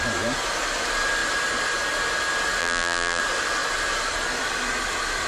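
Valera Swiss Light 3200 hair dryer running steadily, a rush of blown air with a constant high whine from its motor.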